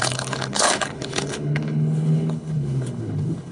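A foil trading-card pack wrapper being torn open and crinkled by hand: two sharp rips, one at the start and one about half a second in, then quieter crinkling.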